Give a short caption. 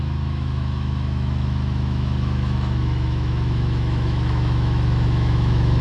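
ATV engine running as the machine drives toward the listener pushing snow with its front plow blade, growing steadily louder as it comes closer.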